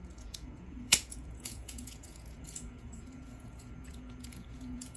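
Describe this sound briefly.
Metal wristwatch and its bracelet being handled: a string of small metallic clicks and light rattles.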